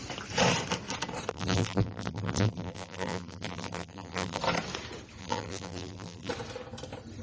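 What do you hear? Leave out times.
Young kittens' paws and claws pattering and scratching on cardboard and wood, with irregular scrapes and knocks from close handling.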